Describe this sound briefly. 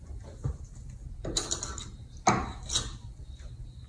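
Light, irregular clicks and taps of an Allen wrench working loose the screw on a Minn Kota Ultrex trolling motor's front cover.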